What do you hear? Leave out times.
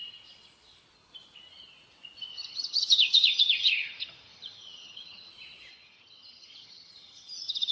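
A songbird singing.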